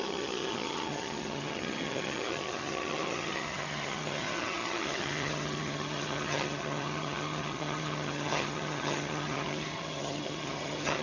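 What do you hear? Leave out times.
Front-loading washing machine on a wash cycle, its drum turning a load of wet dark clothes with a steady motor hum and a few light clicks.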